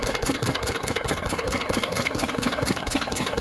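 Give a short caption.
Field Marshal Lister-type single-cylinder diesel engine running just after being hand-cranked into life, after standing unused a long time.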